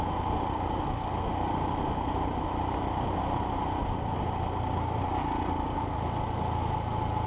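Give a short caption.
2019 Royal Enfield Himalayan's single-cylinder engine running steadily while the motorcycle rides along a dirt road, with no revving up or down.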